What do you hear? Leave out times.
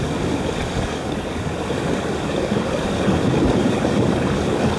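Sea washing against a rocky shore, a steady rushing noise with wind buffeting the microphone and a few soft low bumps.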